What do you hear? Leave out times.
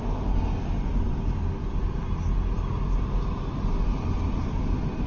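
Steady low road and tyre rumble of a moving car on a wet highway, heard from inside the cabin.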